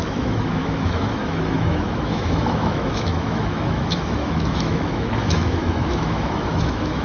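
Street traffic: a steady low rumble of cars and engines, with several short high clicks over it.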